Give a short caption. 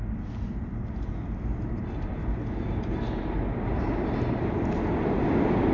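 An R62A subway train on the 6 local pulling into an underground station.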